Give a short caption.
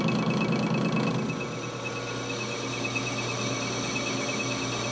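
Metal lathe running and taking a cut on a steel part.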